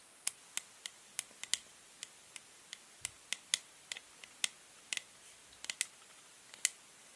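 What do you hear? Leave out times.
Long natural fingernails tapping on the matte grey back of a new hair brush.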